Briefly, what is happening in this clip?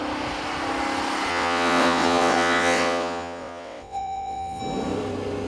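Dodge Durango R/T's 5.7-litre Hemi V8 exhaust: the engine note climbs under acceleration.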